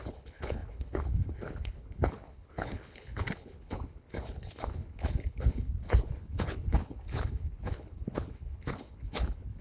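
A hiker's footsteps on a dry, leaf-covered dirt trail, a steady walking pace of about two steps a second, over a low rumble of wind on the microphone.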